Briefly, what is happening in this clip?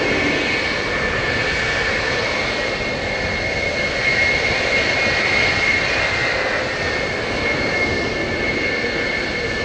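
JASDF F-4EJ Kai Phantom II's twin J79 turbojets running at low power on the ground, a steady high-pitched turbine whine over a jet rush.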